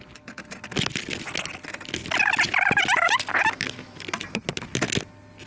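Clicks, knocks and rattles of hard plastic and metal parts as the opened Sharp VCR is handled, with a brief wavering pitched sound about two seconds in.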